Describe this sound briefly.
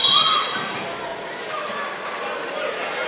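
Basketball dribbled on a hardwood gym floor over steady crowd chatter in a large, echoing gym.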